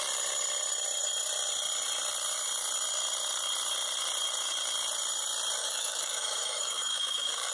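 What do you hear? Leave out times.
Mechanical alarm of a Roger's antique wall clock going off: the hammer beats rapidly on the bell, making a steady, continuous metallic ring that starts suddenly and does not let up.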